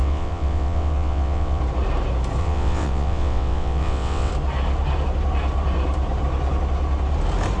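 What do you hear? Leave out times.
Front-load garbage truck's diesel engine running steadily, heard from inside the cab.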